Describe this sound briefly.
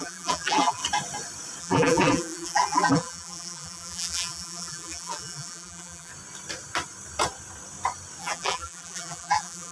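Plastic body panels of a Honda Beat scooter's front end clicking and knocking as the front cover is pressed and clipped into place by hand.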